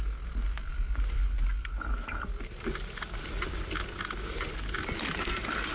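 Mountain bike riding over a woodland trail: a steady low rumble on the microphone with scattered clicks and rattles from the bike.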